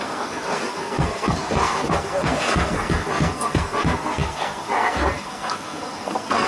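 Two dogs, a black German Shepherd and a small white dog, playing tug with a toy. About half a second in comes a quick run of about a dozen short, low sounds, about three a second, lasting a few seconds, followed by a longer low sound and softer scuffling.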